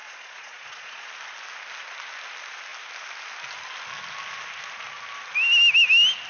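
Audience applauding steadily, with a loud, wavering high whistle for under a second about five and a half seconds in.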